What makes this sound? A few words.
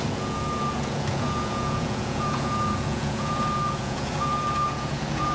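backup alarm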